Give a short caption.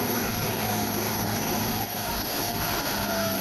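Heavy diesel engine of a crawler bulldozer working, its note rising and falling repeatedly under load.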